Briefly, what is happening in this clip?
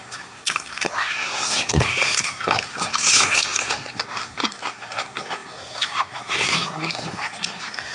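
Close-up chewing and lip-smacking from eating rice and meat by hand, a run of irregular wet clicks and smacks.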